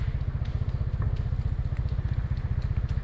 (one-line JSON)
{"title": "Shuangxi, New Taipei City - train station", "date": "2012-06-29 17:12:00", "latitude": "25.04", "longitude": "121.87", "altitude": "34", "timezone": "Asia/Taipei"}